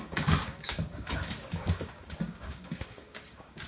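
Dogs play-fighting: scuffling and short dog noises in quick, irregular bursts that thin out toward the end.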